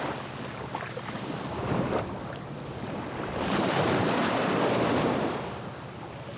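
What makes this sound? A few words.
ocean waves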